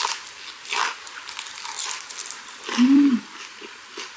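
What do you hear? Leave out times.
Close-miked chewing of a mouthful of herring gwamegi wrapped in kelp and laver with scallion, garlic and chili: scattered soft crunches and wet mouth clicks.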